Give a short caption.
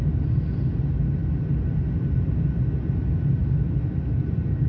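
Steady low rumble of cabin noise inside a Fokker 100 jet airliner on its descent to land, the sound of its rear-mounted Rolls-Royce Tay turbofans and the airflow.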